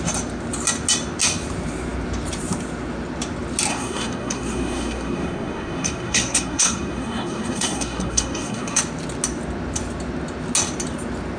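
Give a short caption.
A metal utensil clinking and scraping against a stainless steel mixing bowl as stiff chocolate chip cookie dough is stirred by hand, in irregular clinks, sometimes one, sometimes two or three close together.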